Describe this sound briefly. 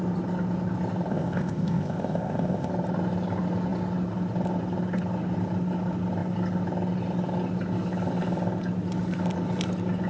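Ragdoll mother cat purring steadily while her newborn kittens nurse.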